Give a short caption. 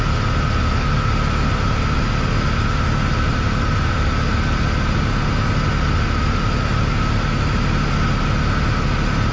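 Steady drone of an Embraer Tupi's four-cylinder Lycoming piston engine and propeller as heard inside the small cabin, with air rushing past and a steady high whine above the low drone, unchanging throughout. The airplane is in a gentle descent toward landing.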